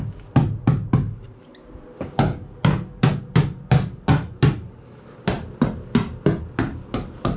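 Wooden handle of a sound-deadening roller rapped repeatedly on the van's sheet-steel floor panels, partly covered with Silent Coat damping mat. The knocks come about three a second in runs with two short pauses. It is a tap test of how well the damping mat deadens the panels.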